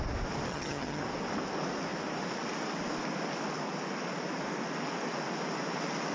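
Steady rushing of river water around an inflatable boat, an even wash of current noise, with a brief low rumble right at the start.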